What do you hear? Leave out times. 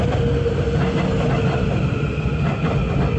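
Seoul Metro Line 3 electric subway train running past at close range as it slows into the station: a steady loud rumble with rapid clacking of wheels over rail joints and a faint whine slowly falling in pitch.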